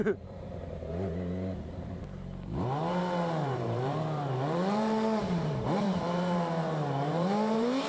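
Yamaha XJ6 600 cc inline-four motorcycle engine running low for about three seconds, then revved up and down repeatedly, about once a second, and held high near the end.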